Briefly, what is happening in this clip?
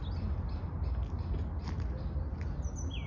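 Wild birds chirping: short high calls in a quick series.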